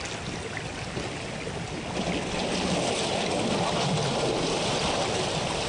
Anykščiai, Lithuania, spring river - spring river
River Sventoji, near Puntukas mythological stone. Watercourse is still frozen on this place, however you may hear how ice cracks under the spring sun